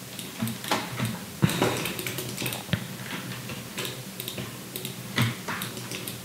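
Computer keyboard keys and mouse buttons clicked at an irregular pace, giving faint, scattered clicks, with a louder one about one and a half seconds in and another about five seconds in.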